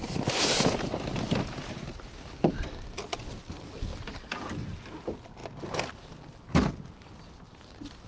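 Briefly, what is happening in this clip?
Scattered clicks and knocks of fishing tackle being handled in a boat.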